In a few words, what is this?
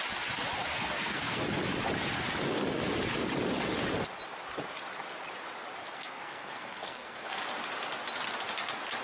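river water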